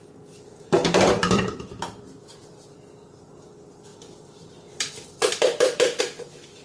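Kitchen handling noise from seasoning containers and a glass baking dish. A clattering knock comes about half a second in, and near the end a quick run of about six sharp rattles, like a spice shaker being shaken.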